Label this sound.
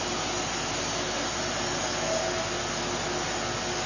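sawmill machinery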